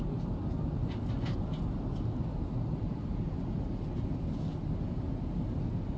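Steady low cabin rumble of an Airbus A380-861 in flight: its Engine Alliance GP7200 engines and the airflow past the fuselage, heard from a window seat beside the wing. A few faint ticks come a half to one and a half seconds in.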